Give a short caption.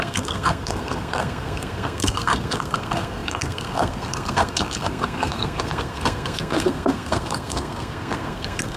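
Close-miked chewing of raw beef slices dipped in chili sauce: wet, sticky mouth sounds and irregular smacks and clicks.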